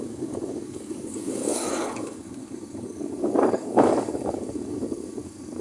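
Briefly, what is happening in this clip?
Wind rushing over the microphone of a moving small motorcycle, with its engine and road noise underneath, swelling and dropping unevenly.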